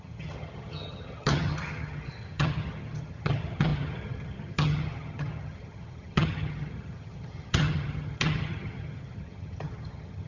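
Basketball bouncing on a wooden gym floor: about eight separate, unevenly spaced bounces, each echoing in the large hall.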